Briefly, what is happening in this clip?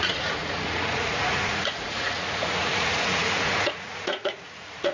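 Long beans stir-frying in a large wok: a steady sizzle, with a metal spatula clanking and scraping against the wok now and then as the beans are tossed to mix in the seasoning.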